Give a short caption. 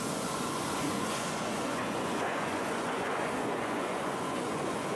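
A cut-to-length and slitting machine running steadily as it feeds colour-coated steel sheet through its rollers: a continuous mechanical rumble and rattle with a faint steady tone.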